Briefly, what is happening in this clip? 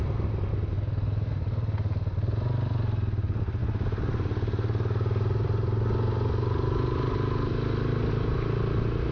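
Motorcycle engine running steadily while the bike is ridden at an even pace, with tyre and road noise.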